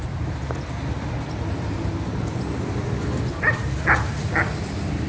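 A dog barks three short times in quick succession, about three and a half seconds in, over steady low background noise.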